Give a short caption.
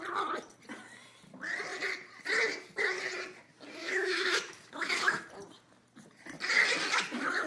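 Teacup Chihuahuas growling in a string of short, loud bursts as they wrestle.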